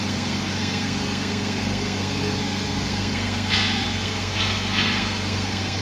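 A steady low mechanical hum, with three brief rustling noises about three and a half to four and a half seconds in as a plastic oil bottle is brought to a motor scooter's oil filler and tipped to pour.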